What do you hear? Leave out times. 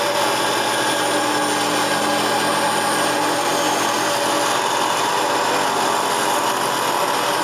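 Studio Pro Precision 2000 band saw running and cutting a curve through a thin sheet of wood.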